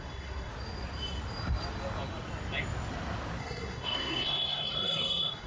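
Street noise around a car: a steady low rumble of an idling engine and traffic, with a short thump about one and a half seconds in. Near the end a shrill, horn-like tone sounds for about a second and a half, the loudest sound here.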